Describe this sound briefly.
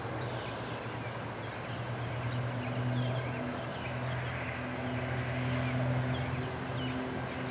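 Steady low hum with slow, drawn-out tones above it, and many short, high chirps scattered throughout.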